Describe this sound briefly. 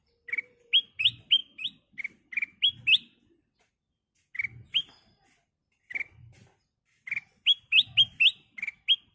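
Ruby-throated bulbul (kutilang emas) singing: short, bright chirping notes in quick runs of rising phrases, repeated over and over.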